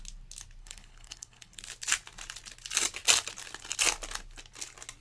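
Foil wrapper of a 2023 Panini Elite Extra Edition Baseball trading card pack being torn open and crinkled by hand: a run of sharp crinkles and crackles, loudest about two to four seconds in.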